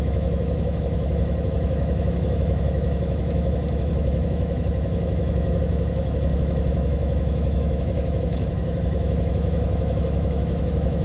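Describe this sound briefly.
Fishing boat's engine running steadily: a constant low hum that holds the same pitch and level throughout, with a faint click or two.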